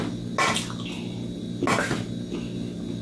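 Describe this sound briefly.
Close-up eating sounds: quiet, wet chewing with a few sharp mouth smacks and clicks.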